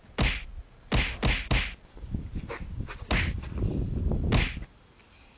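Sharp whacks of punches and strikes in a staged fistfight, about eight of them coming irregularly, with a rougher low noise under the hits in the middle of the stretch.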